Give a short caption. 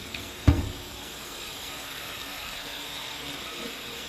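A toilet flushing.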